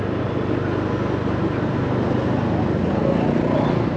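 Motorbike engine running steadily at low speed, with street traffic noise around it, growing slightly louder near the end.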